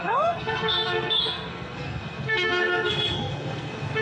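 Vehicle horns honking twice, each a steady, held note of about a second, with a brief gliding sound just before the first.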